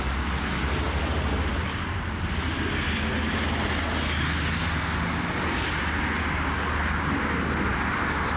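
Steady low outdoor rumble with a hiss that swells and fades between about two and a half and five and a half seconds in.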